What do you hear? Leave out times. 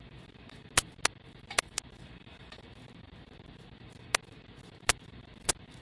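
Scattered sharp clicks and taps from small plastic glitter jars, cups and a paintbrush being handled and set down on a craft table.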